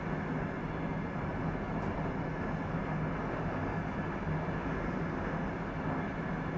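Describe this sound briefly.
Express train running at high speed, heard from on board as a steady rumble and rush of wheel and track noise.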